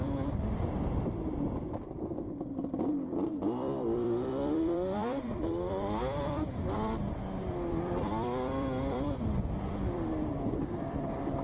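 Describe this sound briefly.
Yamaha Banshee's 350 cc twin-cylinder two-stroke engine breathing through replica Toomey T5 drag pipes, under hard riding with the revs climbing and dropping again and again as the throttle is worked and gears change.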